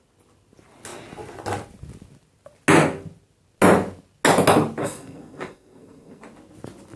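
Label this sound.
ping pong ball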